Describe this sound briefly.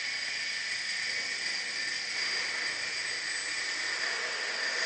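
Steady background hiss with a few faint, steady high tones, and no distinct events.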